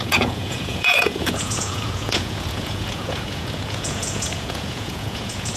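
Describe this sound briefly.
Steady patter of rain on leaf litter, with a few sharp knocks and clinks of metal camp pots and mugs.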